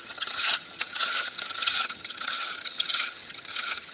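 Footsteps crunching in snow at a steady walking pace, a crunch roughly every half second or so.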